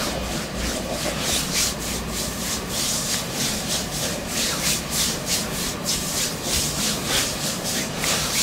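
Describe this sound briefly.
Hands kneading and rubbing oiled skin on a thigh.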